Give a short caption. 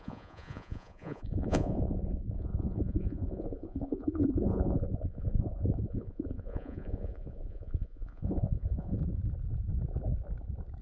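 Muffled water noise heard underwater while snorkeling.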